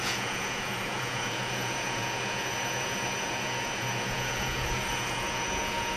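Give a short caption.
Steady hissing running noise of a CNC milling machine.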